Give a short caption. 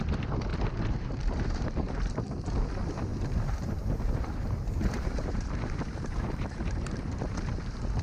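Wind buffeting the action camera's microphone during a fast downhill mountain-bike descent. Under it, tyres roll over the dirt trail and the bike gives a constant clatter of small knocks and rattles over the rough ground.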